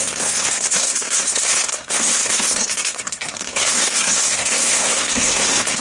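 Plastic coffee-bag packaging crinkling and crackling as it is handled, with many small crackles packed close together. It pauses briefly about two seconds in.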